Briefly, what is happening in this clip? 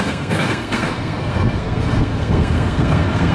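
Intermodal freight cars rolling past close by, their wheels clacking steadily over the rails, with a faint high wheel squeal running underneath.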